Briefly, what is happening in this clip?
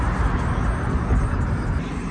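Road and tyre noise inside a moving car: a steady rushing hiss over a low rumble.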